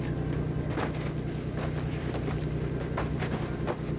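Engine running with a steady low drone, with a few sharp knocks or clicks over it, the loudest about a second in and near the end.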